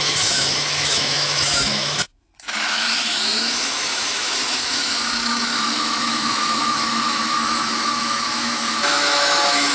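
Power tool cutting through the car's body sheet metal to clear room for the exhaust mufflers, running steadily with a brief total break about two and a half seconds in.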